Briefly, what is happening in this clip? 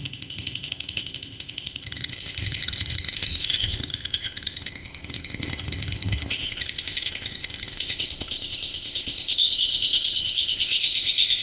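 A lovebird's ngekek.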